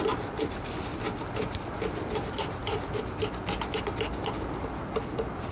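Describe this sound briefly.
A screwdriver turning the small screws that hold a steel flat burr to a DF64P coffee grinder's burr carrier.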